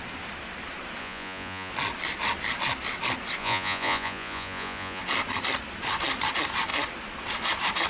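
Hand saw cutting through a green bamboo stalk in quick back-and-forth rasping strokes, about three a second. The sawing starts about one and a half seconds in and stops twice briefly.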